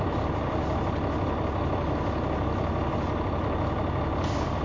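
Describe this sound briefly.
Caterpillar C9 inline-six diesel of a 2004 Neoplan AN459 articulated bus, heard from on board.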